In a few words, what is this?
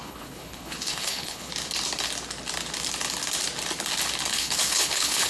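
plastic packet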